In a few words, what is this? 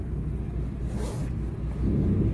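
car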